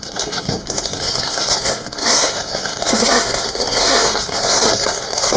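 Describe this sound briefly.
Clear plastic wrapping around a rolled diamond-painting canvas crinkling and crackling as fingers pick at it and work it open. The crackles are irregular, with louder sharp ones scattered throughout.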